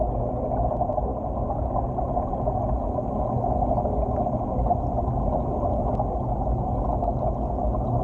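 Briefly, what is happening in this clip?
Steady, muffled hum and water noise of an aquarium touch tank, heard underwater through a GoPro's waterproof housing, with a steady low tone running through it.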